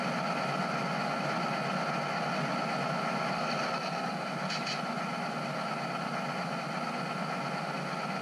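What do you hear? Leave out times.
Model train running on the layout: a steady motor and engine hum with a held tone and a few faint clicks.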